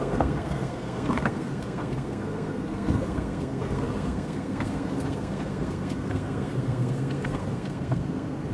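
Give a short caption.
Land Rover Defender engine running low and steady in a slow crawl over rocks, heard from inside the cab, with scattered knocks and clunks as the vehicle rocks over the stones.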